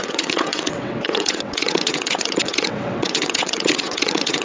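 Rapid, irregular clicking of keyboard keys being typed, many strokes a second.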